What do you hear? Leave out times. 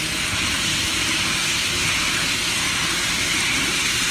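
N-gauge model freight train, an electric locomotive and a long rake of container wagons, running past close by.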